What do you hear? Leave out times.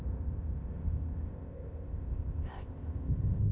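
A car driving slowly.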